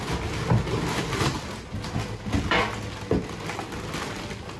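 Purchases and their packaging being handled while being unpacked: a series of short rustling and knocking noises, the loudest a little under three seconds in.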